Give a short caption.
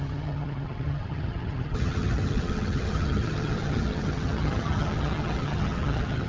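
Road traffic.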